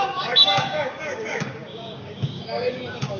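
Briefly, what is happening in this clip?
Basketball game in play: a basketball bouncing repeatedly on the hard court amid players and spectators calling out and chattering.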